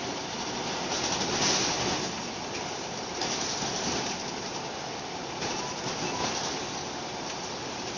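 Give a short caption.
Scania L94UB Wright Solar single-deck bus under way, heard from inside the saloon.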